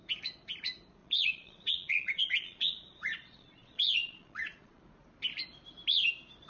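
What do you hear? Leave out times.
Red-whiskered bulbuls singing against each other: short whistled phrases that sweep up and down in pitch, one after another with brief pauses between.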